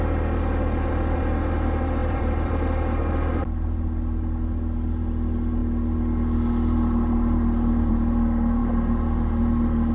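Can-Am ATV engine running as it climbs a steep dirt road. About three and a half seconds in, the sound cuts abruptly to a steadier drone with one held tone.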